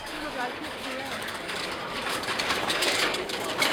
stuttgart, marktplatz, market
weekly market on the central market place - listen to the german schwäbisch accent
soundmap d - social ambiences and topographic field recordings
Stuttgart, Germany